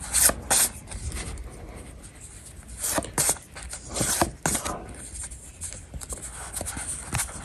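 Pokémon trading cards being flipped through by hand: each card slides off the front of the stack with a faint papery swish, one after another at irregular intervals.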